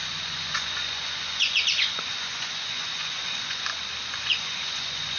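American goldfinch calling: a quick run of about five short chirps about one and a half seconds in, and one more chirp near the end, over a steady high-pitched background hum.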